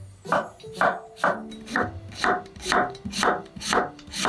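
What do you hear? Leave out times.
Kitchen knife slicing a cucumber on a wooden cutting board.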